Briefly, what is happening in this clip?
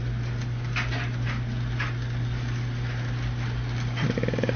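Model train running on its track: a steady low hum with a few faint clicks.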